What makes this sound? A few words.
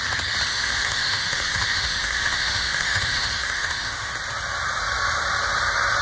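hiss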